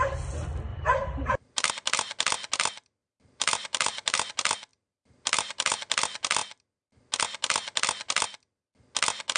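Camera shutter clicking in rapid bursts of about five or six shots, a burst roughly every two seconds, with dead silence between bursts. Before the bursts begin, a low rumble with a dog's whines.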